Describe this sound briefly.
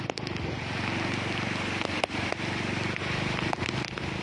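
Heavy monsoon rain falling on a flooded street's standing water: a steady hiss peppered with crackling drop impacts.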